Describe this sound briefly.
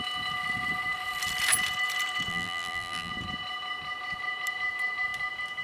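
Dutch automatic level-crossing warning bells ringing steadily while the crossing is closed and the half-barriers lower, with bursts of low rumble now and then.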